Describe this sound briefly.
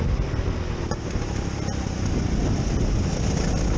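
Go-kart engine running at racing speed, heard from the driver's seat.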